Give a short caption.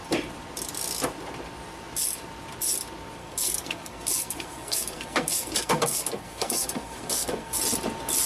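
Hand ratchet with an extension clicking in short rasps on its back-swings as it runs down the rear shock's upper mount nut.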